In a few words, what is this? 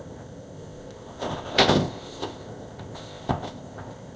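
ice water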